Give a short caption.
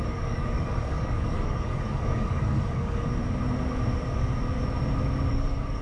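Bombardier Challenger 350's twin Honeywell HTF7350 turbofans running at taxi power, heard from inside the cockpit as the jet taxis onto the runway: a steady low rumble with a constant high whine.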